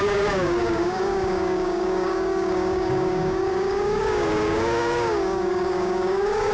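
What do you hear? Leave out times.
Brushless motors and propellers of a ZMR250 FPV quadcopter (DYS 1806 motors, Gemfan 5040 props) whining, recorded on board.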